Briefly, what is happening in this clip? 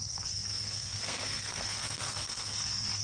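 Steady high-pitched drone of insects, with a few scattered rustles and scrapes of dry leaves and bamboo litter being handled.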